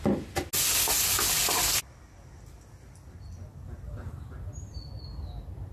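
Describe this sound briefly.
Three or four sharp knife chops on a wooden cutting board.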